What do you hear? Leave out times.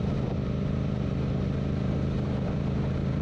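Royal Enfield Interceptor's parallel-twin engine running steadily.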